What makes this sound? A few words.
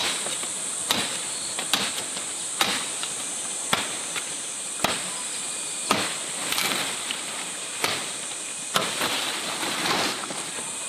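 tool strikes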